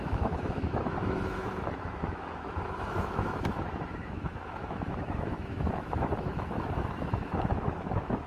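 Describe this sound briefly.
Motorcycle riding along a road: engine running under steady wind buffeting on the microphone.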